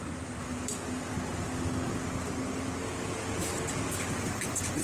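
Street traffic noise: a steady rumble of passing vehicles, with an engine hum that holds one pitch for a couple of seconds and a few light clicks near the end.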